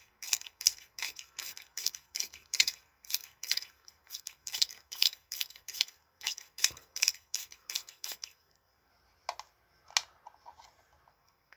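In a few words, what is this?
spray bottle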